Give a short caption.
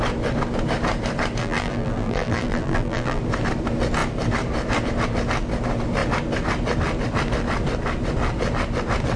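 A block of Parmesan cheese rasped back and forth against a fine stainless-steel stick grater, in quick, even scraping strokes that keep on without a break.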